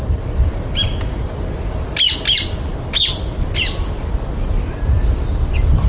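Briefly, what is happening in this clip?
Green parakeets calling: faint scattered chirps.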